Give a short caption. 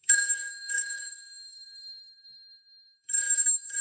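A 500 series telephone's ringer strikes its twin bell gongs in a double-ring cadence.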